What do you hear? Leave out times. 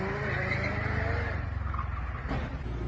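McLaren 720S's twin-turbo V8 accelerating hard.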